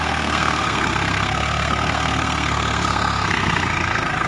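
Tractor's diesel engine running steadily at one constant speed, a low even throb with no change in revs.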